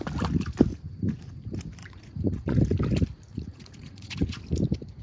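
Beagle wading through a shallow tide pool, its paws splashing and sloshing the water in irregular steps.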